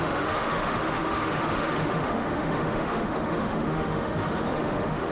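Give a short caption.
Electric trolley car running through a tunnel, heard from inside the car: a loud, steady running noise of wheels on rails and motors.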